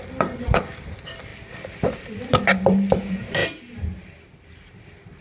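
Metal spoon stirring flour in a stainless steel mixing bowl, knocking and scraping against the bowl in irregular clicks. One sharper clink about three and a half seconds in rings briefly, and the stirring goes quieter after it.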